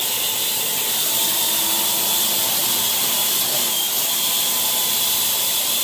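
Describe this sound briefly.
Parrot AR.Drone 1.0 quadcopter's four electric motors and propellers whining steadily in flight, the pitch wavering slightly as it manoeuvres.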